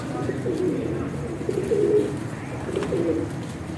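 Domestic high-flying pigeons cooing: about three low, warbling coo phrases, the loudest about halfway through.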